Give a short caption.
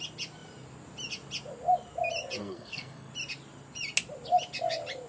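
Small birds chirping and twittering in quick high notes throughout.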